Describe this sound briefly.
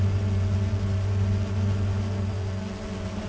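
DJI Phantom quadcopter's motors and propellers running with a steady buzzing hum, heard from the drone itself.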